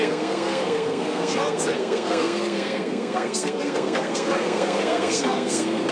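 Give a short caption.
A pack of winged sprint cars racing on a dirt oval, several V8 engines running hard at once, their overlapping pitches rising and falling as the cars go through the turns and down the straight.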